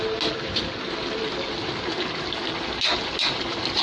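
Coconut-milk sauce with cassava leaves bubbling at a boil in a pot while a spoon stirs it, with a few sharp clicks, the loudest about three seconds in.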